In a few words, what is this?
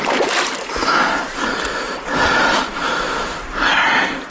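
breathing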